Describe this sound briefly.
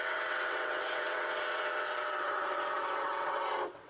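Nickel Plate steam locomotive's chime whistle blowing with a hiss of steam.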